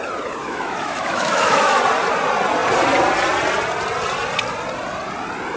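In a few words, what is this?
whoosh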